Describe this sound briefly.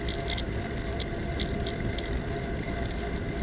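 Wind buffeting the microphone and tyre rumble of a bicycle riding on a paved bike path, a steady noise with a deep low rumble.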